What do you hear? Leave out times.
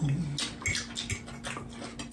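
A person chewing food close to the microphone: faint, irregular mouth clicks and smacks.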